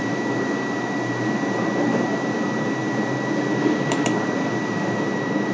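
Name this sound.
computer clicks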